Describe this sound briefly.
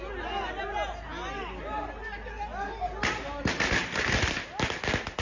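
Crowd voices.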